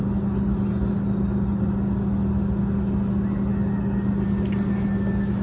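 A steady low hum over faint background hiss, with a faint tick near the end.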